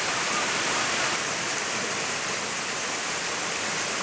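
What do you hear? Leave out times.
Shallow river rushing over rock ledges and small cascades: a steady rush of water.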